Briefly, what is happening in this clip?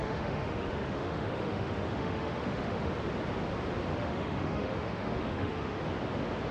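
Rapids of the James River in flood, a steady, loud rush of high water pouring through churning standing waves.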